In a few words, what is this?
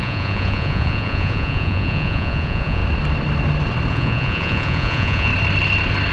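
jet aircraft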